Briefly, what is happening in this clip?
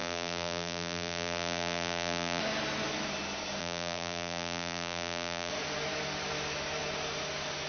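Small electric motor and propeller of a foam RC model plane running steadily while the plane stands on its tail.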